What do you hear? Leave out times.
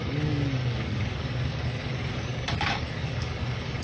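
A steady low machine hum runs throughout. Over it come a few sharp metallic clicks of a steel spatula on a flat-top griddle.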